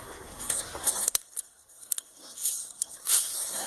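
Dry grass, twigs and dead leaves rustling and crackling as someone moves through brush, with one sharp click about a second in.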